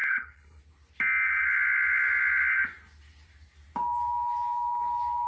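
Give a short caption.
Emergency Alert System broadcast of a test tornado watch, played through a television speaker.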